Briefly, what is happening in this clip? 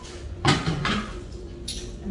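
Dishes and utensils clattering at a meal: scattered light clicks and knocks.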